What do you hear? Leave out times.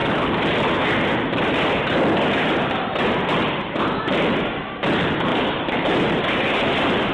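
Dozens of latex party balloons popping in a rapid, overlapping crackle as a crowd breaks them, with people shouting and cheering among the pops.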